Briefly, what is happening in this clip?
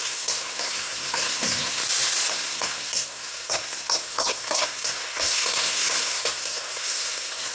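Prawns frying and sizzling in a hot sauce in a wok, stirred with a spatula that scrapes and clicks against the pan throughout.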